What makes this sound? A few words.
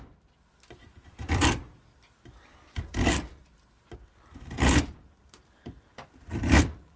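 draw knife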